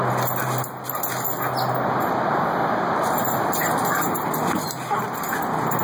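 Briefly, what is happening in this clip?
Two dogs, a Rhodesian Ridgeback puppy and an older dog, at rough play.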